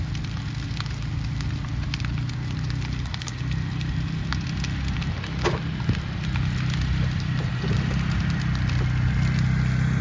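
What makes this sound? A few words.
bonfire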